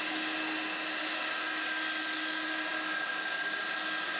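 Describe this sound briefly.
Jet engines of a taxiing Airbus A330 airliner at low taxi power.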